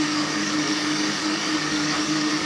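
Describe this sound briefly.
Countertop electric blender running at full speed, blending fruit with orange juice: a loud, steady whir.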